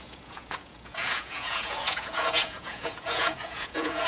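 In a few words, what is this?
scraping wood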